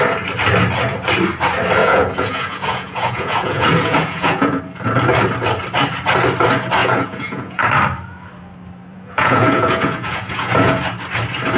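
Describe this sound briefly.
Peeled bottle gourd being grated on a stainless-steel flat grater standing in a steel plate: repeated grating strokes.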